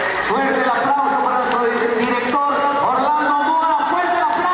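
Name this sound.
crowd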